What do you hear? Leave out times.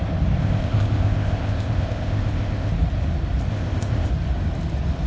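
Freight train's rolling rumble fading steadily as the last autorack cars pass and the train pulls away, over the steady patter of rain.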